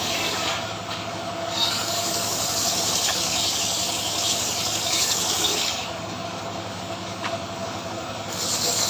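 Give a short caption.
Homemade engine-driven circular sawmill (srekel) running with a steady engine drone while a johar log is ripped lengthwise.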